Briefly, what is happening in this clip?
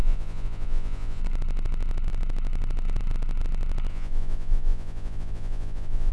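A vehicle driving along a rough, muddy dirt track, heard from on board: a loud, steady low rumble of engine and tyres.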